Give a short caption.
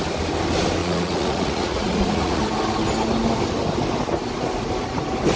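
Hong Kong double-decker tram running along its tracks, heard from on board: a steady rumble of wheels on rails.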